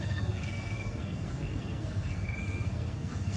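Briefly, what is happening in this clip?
Small birds chirping and trilling over and over, short high calls scattered throughout, over a steady low hum.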